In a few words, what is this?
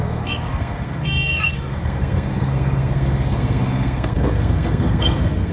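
traffic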